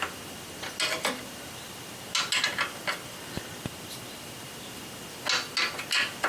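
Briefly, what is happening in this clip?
Small wrench clicking and clinking on the governor arm's clamp bolt of a small engine as the bolt is tightened to lock the governor setting.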